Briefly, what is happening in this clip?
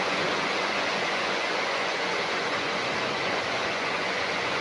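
Heavy rain pouring steadily, a torrential downpour.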